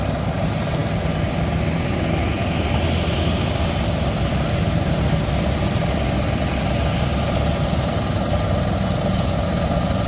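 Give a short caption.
Yanmar AP4 walk-behind rice transplanter's engine running steadily while it plants, growing louder as the machine comes closer.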